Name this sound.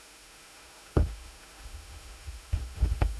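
water spray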